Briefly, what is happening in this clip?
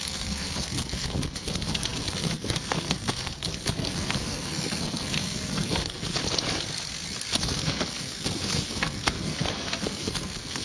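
Mountain bike descending a rough dirt trail at speed: a continuous rattle of tyres over dirt and stones and of the bike's chain and frame, broken by many sharp knocks, with wind buffeting the microphone.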